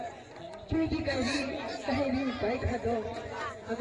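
Speech: performers' voices in stage dialogue, picked up by overhead stage microphones, with a dip in loudness before a sudden restart about a second in.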